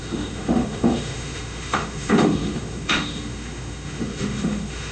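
A series of short, irregular metallic scrapes and clicks as a homemade all-thread puller is worked to draw the internal floating piston (IFP) out of an FOA shock's remote reservoir.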